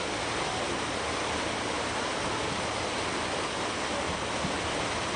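Steady, loud rushing of water along the hull of a moving lake cruise boat.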